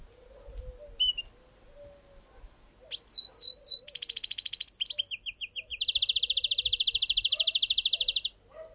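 Caged goldfinch × canary hybrid singing: a short high call about half a second in, then a few quick falling notes that run into fast trills, which go on for several seconds and stop abruptly near the end.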